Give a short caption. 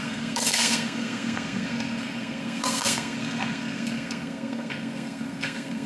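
A spatula scraping and clinking against a glass baking dish as rice is pressed into it: a few scattered scrapes and clicks.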